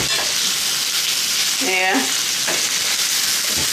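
Chicken tenders sizzling in oil in a cast-iron skillet, with a few sharp clicks of metal tongs against the pan as the pieces are turned. A short pitched sound comes about two seconds in.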